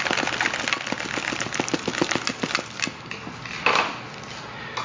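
Magazine pouch holding two 30-round 5.56 magazines in an MRPKI 2 retention insert being shaken hard, to show the magazines stay seated. The gear makes a fast rattle of clicks and knocks for about three seconds, then a single louder knock about four seconds in.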